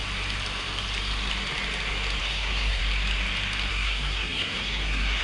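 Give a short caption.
Märklin HO-scale model freight train running on the layout track: a steady rolling hiss of wheels on rails, with a low steady hum underneath.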